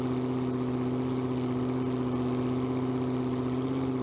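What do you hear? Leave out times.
Supercharged alcohol-burning big-block Chevy V8 of a front-engine dragster idling steadily.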